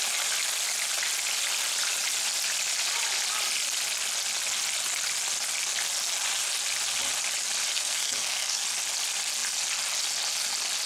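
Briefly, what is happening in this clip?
Marinated chicken pieces deep-frying in hot oil: a loud, steady sizzle that starts suddenly as the pieces go into the oil.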